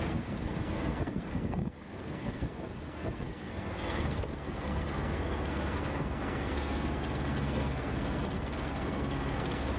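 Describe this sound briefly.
Suzuki DT-40 outboard motor running a skiff under way.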